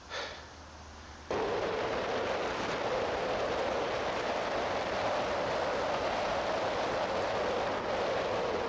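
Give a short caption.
Wind buffeting an action camera's microphone during a fast mountain-bike descent.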